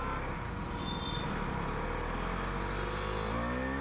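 Husqvarna 250's single-cylinder engine with an aftermarket underbelly exhaust, idling steadily at a stop, then revving up as the bike pulls away about three and a half seconds in.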